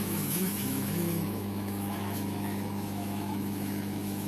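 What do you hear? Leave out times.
Aquarium pump humming steadily, an electric mains hum.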